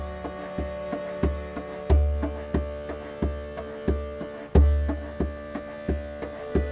Zagreb, Hrvatska - Ispod mosta
Glazbenici Jurica Pačelat, Ivan Šaravanja i Vedran Živković sviraju uz lokalni soundscape parka Maksimir. Ideja je da tretiraju soundscape kao još jednog glazbenika i sviraju uz njega, ne imitirajući ga. Snimka je uploadana kao primjer za tekst diplomskog rada za studij Novih Medija na Akademiji likovnih umjetnosti sveučilišta u Zagrebu.Tin Dožić
Zagreb, Croatia